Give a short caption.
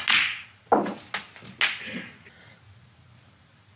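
Snooker table sounds in a hushed arena.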